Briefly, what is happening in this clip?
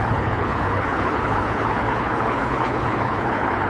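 City street traffic: cars driving past, the noise growing louder.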